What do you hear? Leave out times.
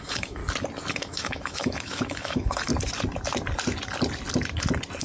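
A ladle stirring and beating thick stinging-nettle soup in an iron wok.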